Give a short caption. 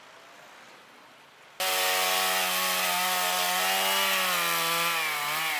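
Petrol chainsaw running at full throttle while cutting into a tree trunk, with a steady high engine note.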